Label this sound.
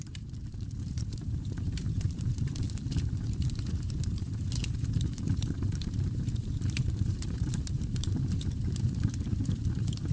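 rumble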